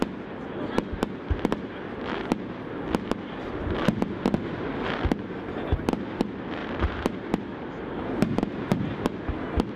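Aerial fireworks shells bursting in an irregular run of sharp bangs, often more than one a second, over a steady murmur of a crowd.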